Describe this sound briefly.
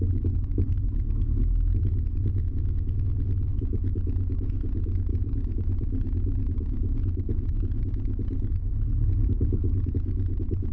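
Jet ski engine running steadily under way, a muffled low rumble with little change in pitch.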